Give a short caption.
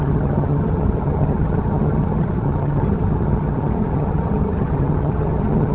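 Steady engine drone and road noise heard from inside the cabin of a vehicle cruising at an even speed, loud and unchanging throughout.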